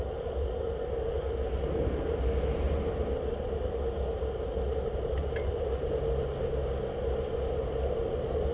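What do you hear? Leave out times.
Road bike riding at speed, heard on a bike-mounted camera: steady wind rush and road rumble.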